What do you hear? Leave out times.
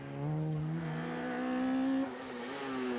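Rally car engines revving hard as the cars drive through a junction. The pitch climbs.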